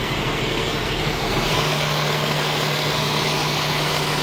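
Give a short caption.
Cummins ISL9 inline-six diesel engine of a Freightliner 108SD truck idling steadily.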